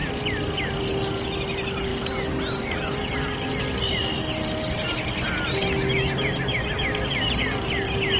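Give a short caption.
Birds calling outdoors: many quick, high chirps all through.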